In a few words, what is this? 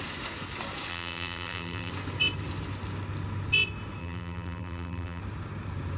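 truck engine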